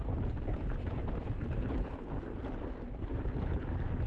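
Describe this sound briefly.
Wind buffeting a handlebar-mounted action camera's microphone on a mountain bike descending dirt singletrack, mixed with tyre noise and the bike rattling over the trail.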